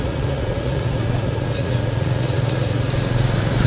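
A steady low rumble of background noise, with a few short, high bird chirps about a second in and again halfway through.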